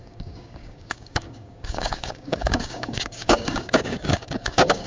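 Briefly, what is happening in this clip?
Handling noise from the webcam being moved around.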